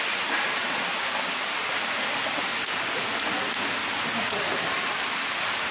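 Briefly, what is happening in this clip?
Steady soft hiss of ambience with a scattering of faint sharp ticks.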